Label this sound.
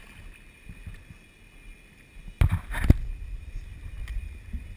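kayak hull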